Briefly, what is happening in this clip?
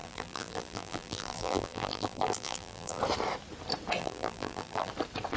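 A person biting and chewing mouthfuls of mala xiang guo (spicy stir-fried sausage, squid, tofu skin and greens) close to a clip-on microphone.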